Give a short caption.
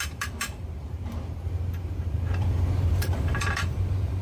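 Sharp clicks and snaps from a hand-lever seed-cracking press as it cracks the hard shell of a kepayang (keluak) seed.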